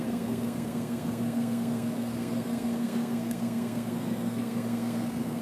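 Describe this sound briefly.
Room tone: a steady low hum at one pitch under an even hiss, with no other sound.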